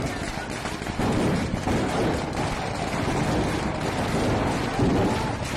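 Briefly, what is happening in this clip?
Masses of firecrackers going off together in a loud, unbroken rattle of bangs and crackles, as a fire sets off a whole stock of them at once. People shout over it now and then.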